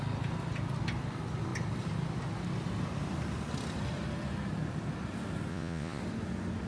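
Street traffic with a vehicle engine running close by, a steady low drone whose pitch creeps up slightly near the end.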